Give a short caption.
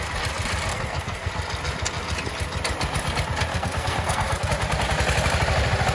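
Two-wheel power tiller's single-cylinder diesel engine running as it drives along, with a fast, even chugging that swells in loudness a few times and some clatter from the machine.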